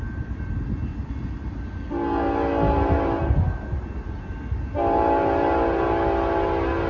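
Norfolk Southern locomotive's air horn sounding as the train approaches: one blast of about a second and a half, then a second, longer blast beginning about four and a half seconds in, over a low rumble.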